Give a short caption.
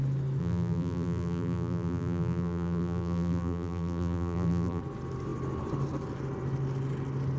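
Helicopter in flight heard from inside the cabin: a loud, steady drone of engine and rotor with a strong low hum, dipping briefly a few times.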